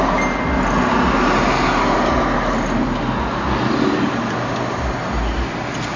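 Steady vehicle and road-traffic noise heard from inside a car: an even hiss and low rumble with no breaks.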